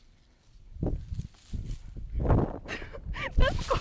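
Branches and leaves rustling and cracking as a person pushes and slides down through dense bushes, starting about a second in and getting busier, with a hard thump near the end. Short vocal grunts or exclamations come in over the last second or so.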